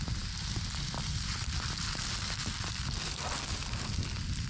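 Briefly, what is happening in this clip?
Sausages sizzling in a small frying pan held over a campfire, a steady hiss with frequent sharp pops and crackles throughout.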